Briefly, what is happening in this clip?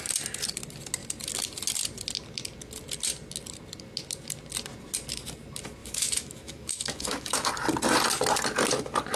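Plastic joints and parts of a Transformers Voyager-class The Fallen action figure clicking and rattling as it is handled and transformed, irregular sharp clicks throughout.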